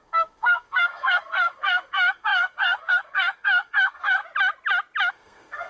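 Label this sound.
turkey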